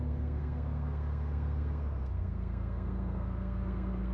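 Boat engine running with a steady low drone; about halfway through the engine note changes and settles at a new pitch.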